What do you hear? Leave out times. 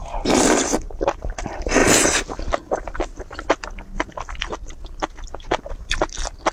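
Close-miked eating of enoki mushrooms and spicy broth from chopsticks.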